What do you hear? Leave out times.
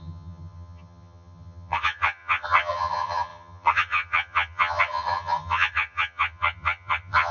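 Wild turkey toms gobbling, one rapid rattling gobble after another, some running together.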